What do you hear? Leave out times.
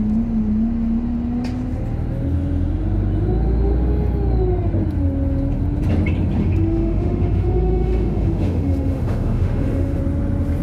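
Diesel engine of an Alexander Dennis Enviro200 single-deck bus under way.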